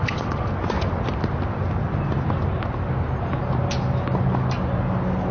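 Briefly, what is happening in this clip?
Steady background noise at a tennis court.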